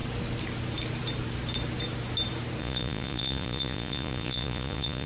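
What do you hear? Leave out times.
A cat licking and nosing a hard biscuit treat around a small ceramic saucer: a dozen or so light, irregular clinks that ring briefly, over a steady low hum.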